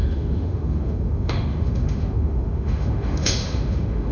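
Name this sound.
zip tie cutting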